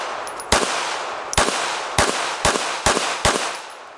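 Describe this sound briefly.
Gunfire.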